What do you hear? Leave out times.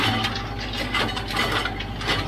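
Kioti CK3510SE tractor's diesel engine running steadily.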